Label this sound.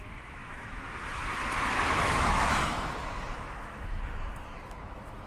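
vehicle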